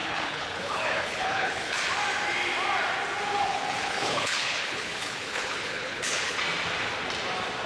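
Ice hockey game sound: scattered shouts and calls from players and spectators, broken by a few sharp clacks of sticks and puck, the sharpest about four and a half and six seconds in.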